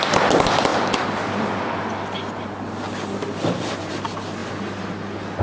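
Audience applause of many sharp separate claps that dies away about a second in, leaving a faint steady hum of the hall, with a short louder sound near the end.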